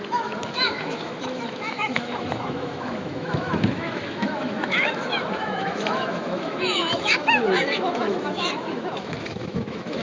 Ale Róż, Kraków, Poland - (177 BI) Aleja Róż on Sunday
Binaural recording of a Sunday atmosphere of Aleja Róż promenade with a distant event heard in the background.
Recorded with Soundman OKM on Sony PCM D100.
województwo małopolskie, Polska, 2 July